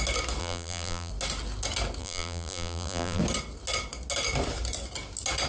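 Wire balloon whisk stirring thick whipped coconut cream in a glass bowl, its wires ticking lightly and irregularly against the glass.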